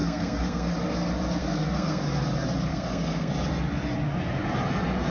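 Dirt-track race car engines running hard together during a heat race, a dense, steady engine drone.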